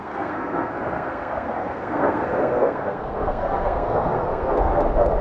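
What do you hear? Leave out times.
JF-17 Thunder fighter's single RD-93 turbofan in a display flight.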